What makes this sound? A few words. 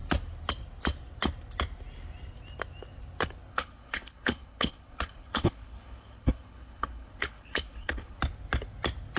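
hatchet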